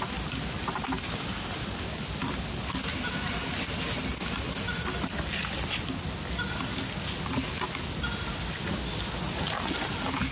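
Dry leaf litter crackling and ticking as monkeys move about on it, with a sharp snap about half a second in. A few faint, short, high chirps come through at intervals.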